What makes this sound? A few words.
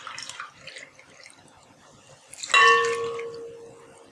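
glass clink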